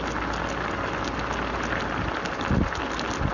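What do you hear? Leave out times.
Chicken adobo simmering in a steel pot, the sauce bubbling steadily, with a few low thumps.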